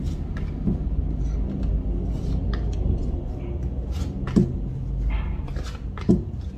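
Tarot cards being dealt one at a time from the deck onto a table: a few quiet card snaps and taps, about one every two seconds, over a faint low room hum.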